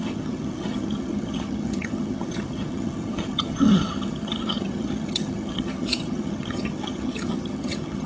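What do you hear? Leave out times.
A person biting and chewing crisp toasted garlic cheese bread.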